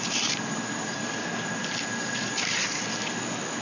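Soft handling of photo prints: a brief rustle about half a second in and a few light ticks a little past halfway, over a steady faint hiss of background noise.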